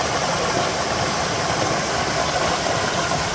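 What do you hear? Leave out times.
Mountain stream running over small rocky cascades.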